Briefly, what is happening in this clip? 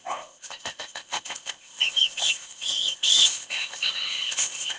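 Malaysian Serama bantam chickens clucking and calling, with short high chirps scattered throughout.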